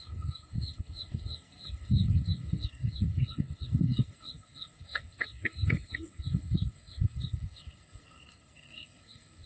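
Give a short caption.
Low rustling and handling noise in bursts from the dog being held on dry grass.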